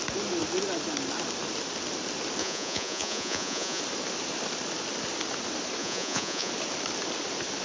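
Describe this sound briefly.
Steady rain falling, an even hiss with scattered sharp drops ticking through it.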